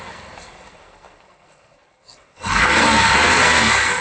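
Honda SP 125 single-cylinder motorcycle engine revved with the throttle: the previous rev dies away in the first second, and after a gap another rev swells and falls off about three seconds in. The bike is running after its starting problem, which was put down to water mixed into the fuel.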